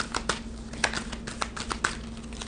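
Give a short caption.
Tarot cards being shuffled and handled: faint runs of quick flicks and clicks in two spells with a lull between them, over a steady low hum.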